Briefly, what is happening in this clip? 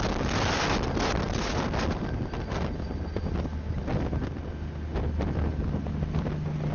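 Diesel-hauled passenger train rolling past at close range: the locomotive's engine runs with a low hum.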